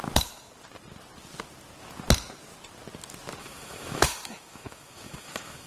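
Chopper 1 splitting axe striking firewood rounds: three sharp cracks about two seconds apart, and a fourth right at the end.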